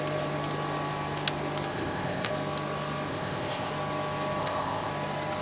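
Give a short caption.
A steady machine hum with a low drone and a few fixed higher tones, unchanging throughout.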